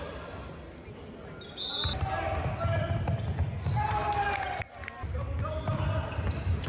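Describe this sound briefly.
A basketball dribbled on a hardwood gym floor, with repeated bounces ringing in a large hall, over the voices of players and spectators calling out.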